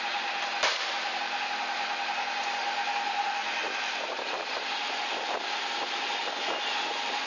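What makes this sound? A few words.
auto-rickshaw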